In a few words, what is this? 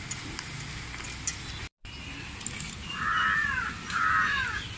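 crow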